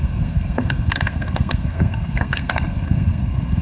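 Wind noise on the microphone, with a scatter of sharp crinkles and squeaks from the first second to about three seconds in as a rubber balloon is stretched over the neck of a plastic water bottle.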